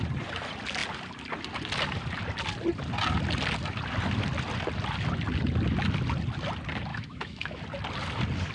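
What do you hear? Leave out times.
Wind rumbling on the microphone and water lapping against an outrigger canoe, with irregular knocks and rustles as a fishing net is hauled aboard by hand.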